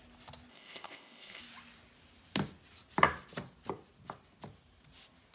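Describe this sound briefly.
Books being set down and stacked on a wooden cabinet shelf: a series of knocks and thuds.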